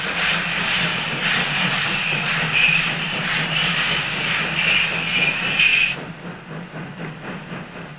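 DR class 86 steam tank locomotive working hard, its exhaust beats chuffing in a steady rhythm over a hiss of steam. About two-thirds of the way through the sound drops off abruptly to a fainter chuffing.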